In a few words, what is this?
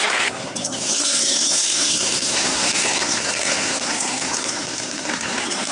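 frying fish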